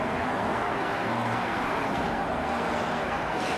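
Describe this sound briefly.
City street traffic: cars and trolleybuses passing, a steady, loud road noise.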